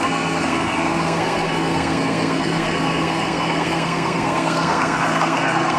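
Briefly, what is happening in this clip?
Heavy diesel engines of crawler bulldozers and large tractors running with a steady drone.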